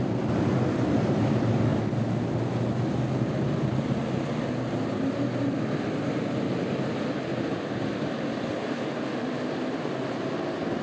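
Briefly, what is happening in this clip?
Several dirt-track stock cars' engines running together as the field circles the track, a loud steady drone of many engines at once.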